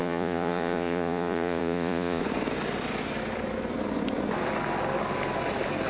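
Escort motorcycles' engines running in a steady drone as they ride slowly along the course.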